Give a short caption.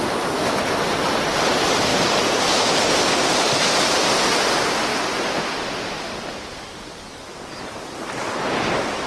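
Surf breaking on a beach: waves swell and wash back in long surges, with wind on the microphone.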